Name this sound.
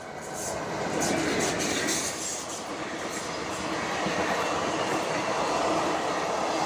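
passenger train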